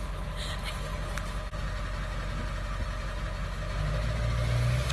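Ford 7.3-litre Power Stroke V8 turbodiesel idling with a steady low drone, the engine picking up a little, louder and slightly higher, about four seconds in.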